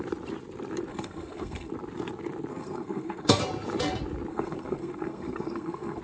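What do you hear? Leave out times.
Water boiling and bubbling in a steel pot of sliced bamboo shoots, stirred with a wooden spoon.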